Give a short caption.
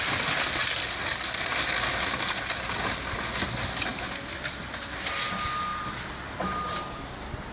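A brick shop building being demolished: timber, brick and glass debris crunching and crashing in loud spells as the structure is torn down.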